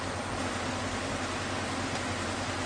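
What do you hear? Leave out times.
Sliced pork and onions sizzling in a frying pan in bubbling ginger-soy sauce: a steady frying hiss with scattered sharp pops and crackles.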